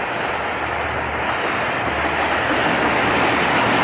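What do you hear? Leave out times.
Bangladesh Railway EMD GT42ACL diesel locomotive, with its two-stroke EMD 710 prime mover, approaching and growing steadily louder.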